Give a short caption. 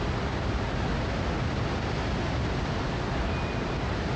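Rushing water, a steady even noise that does not let up.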